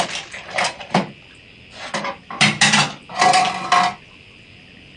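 Small hard desk objects being handled and set down: a pencil cup with its pens tipped and moved, giving a quick series of clinks and clatters, one of them ringing briefly near the end. After that only a faint steady high chirr remains.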